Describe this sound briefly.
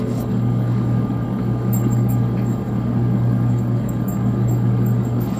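Power Mac G4 computer's fans running as a steady low hum while it works through a CPU and memory benchmark.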